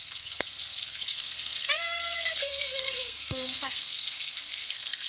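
Balls of dough deep-frying in a wok of hot oil, a steady sizzle throughout. A short high-pitched voice is heard about one and a half seconds in, and there are two sharp clicks.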